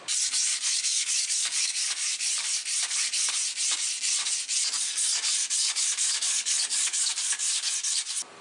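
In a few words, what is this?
spray paint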